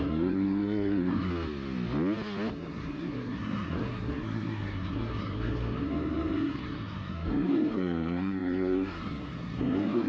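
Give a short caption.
Motocross dirt bike engine, heard from the bike itself, revving hard and dropping back again and again as the rider works the throttle and gears around the track.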